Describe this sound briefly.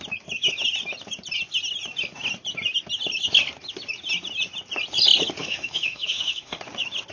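A brood of young chicks peeping continuously, a dense chorus of short high chirps, as they crowd together pecking at a shared pile of mash.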